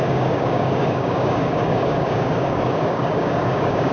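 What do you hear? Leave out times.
Steady highway rumble of tyres and engines, heard from a moving car running alongside a tractor-trailer pulling double refrigerated trailers, with a low hum under the noise.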